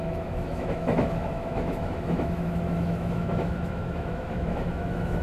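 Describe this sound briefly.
Running sound of a JR West 221 series electric train heard from inside the car: a steady rumble of the wheels with rail clatter.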